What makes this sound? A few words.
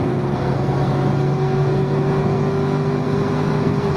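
car engine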